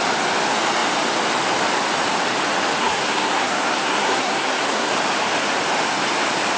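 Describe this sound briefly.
Creek water rushing steadily over rocks in shallow rapids.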